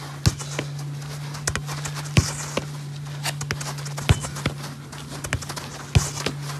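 A football kicked four times at an even pace, about two seconds apart, each a sharp thud, with a softer knock after each as the ball is taken on the turf and gloves. A steady low hum runs underneath.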